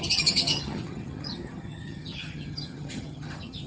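Birds chirping: a loud quick run of high chirps in the first second, then scattered fainter chirps.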